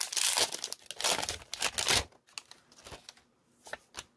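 A 1999 Topps Gold Label card pack's wrapper being torn open and crinkled for about two seconds, followed by a few light clicks and taps.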